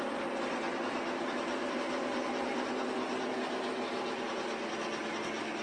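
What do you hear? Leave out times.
O-scale model train locomotives running on track: a steady whir of motors and gears with their pitch drifting slightly, over the rolling and clicking of wheels on the rails.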